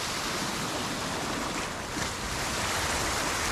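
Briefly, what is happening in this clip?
Sea waves washing, with wind blowing across the microphone: a steady rushing noise.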